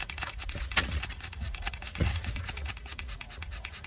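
Small Pomeranian dog panting rapidly with its tongue out, a quick run of short breaths, over the car's low steady hum. A single loud low thump about two seconds in.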